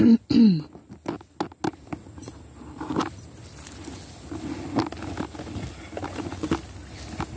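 Rustling, brushing and scattered crackles of tall grass and leafy brush against the moving phone. A short gliding voice sound comes right at the start.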